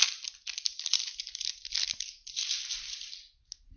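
Plastic wrapper of a Bowman baseball card pack crinkling and tearing as it is ripped open by hand. The crackling stops about three and a half seconds in, leaving a faint click or two.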